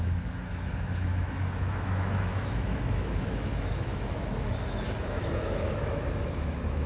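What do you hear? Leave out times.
Steady low rumble of road traffic.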